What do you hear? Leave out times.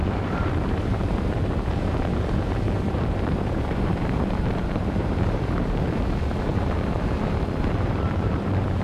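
Small camera drone's propellers and motors buzzing steadily at close range, with a rushing noise of air on the microphone.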